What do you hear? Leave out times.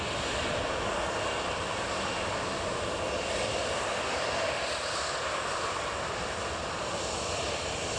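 Jet engines of a Boeing 737-800 airliner running steadily as it taxies, a loud, even whine-and-rush with faint steady tones in it.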